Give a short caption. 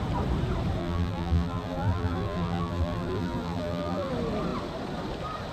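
Continuous rush of spraying and splashing water from a water-park play structure's fountains and pouring jets, with many children's voices calling out and chattering in the background throughout.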